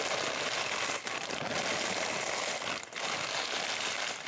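A plastic bag of garlic bagel crisps being crushed by hand: the bag crinkles and the crisps crunch and crackle.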